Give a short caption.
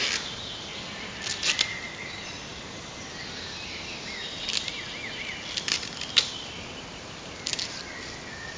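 Husks being torn off an ear of corn by hand in a series of short sharp rips, with birds singing in the background.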